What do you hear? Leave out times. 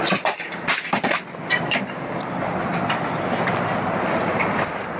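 Asbestos siding shingles being pried off a house wall and shattering as they hit the ground: an irregular string of sharp cracks and clatters over steady background noise.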